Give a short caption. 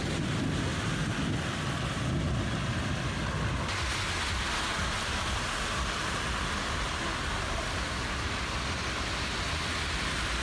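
Steady rain falling during a thunderstorm.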